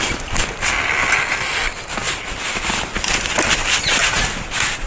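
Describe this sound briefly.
Recumbent trike rolling down a rough dirt trail: tyres crunching over stones, twigs and leaf litter while the frame and chain rattle, in a continuous irregular crackle with a few brief high squeaks.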